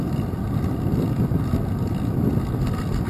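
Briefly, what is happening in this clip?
Steady rumbling wind noise on a handlebar-mounted GoPro camera's microphone from a moving bicycle, mixed with the tyres rolling on the path.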